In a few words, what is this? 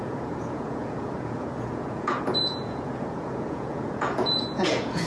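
multicooker beep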